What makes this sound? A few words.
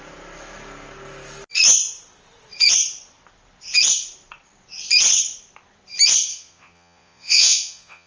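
lovebird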